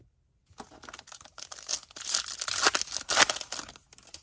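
Foil wrapper of a Bowman baseball card pack being torn open and crinkled. The crackling starts about a second in and lasts about three and a half seconds, loudest in the middle.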